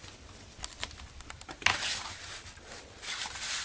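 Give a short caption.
Handling noise of camping gear being moved about on a fabric sheet: a run of short rustling, crinkling and scraping sounds with a few sharp knocks.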